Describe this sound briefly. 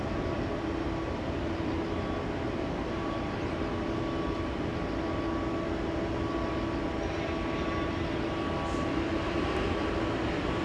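Steady mechanical drone of shipyard machinery.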